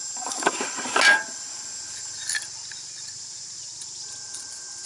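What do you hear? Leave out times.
Insects chirring steadily in the background, with scattered sharp clicks, knocks and rustles as hands work bamboo sticks, string, a plastic bottle and a handsaw blade.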